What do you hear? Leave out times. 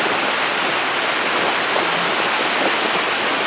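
A steady rushing noise at an even level, with no distinct events in it.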